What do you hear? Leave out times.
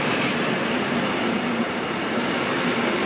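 Freight train of high-sided open coal wagons rolling steadily past at close range: continuous wheel-on-rail rumble and clatter, with a faint high wheel squeal at times.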